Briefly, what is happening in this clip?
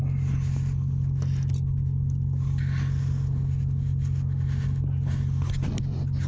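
Steady low drone of a ship's engine machinery, with scrapes and taps from hands working on the fittings of a whip antenna's base.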